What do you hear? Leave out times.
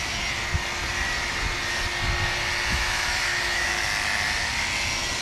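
Electric horse clippers running with a steady buzz while trimming the hair around a horse's ears.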